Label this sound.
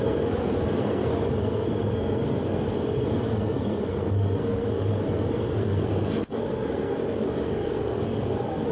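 background hum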